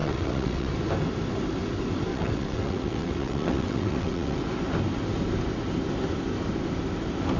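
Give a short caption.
Rain hitting a moving car's windshield and roof, heard from inside the cabin over a steady low rumble of tyres on wet road and the engine.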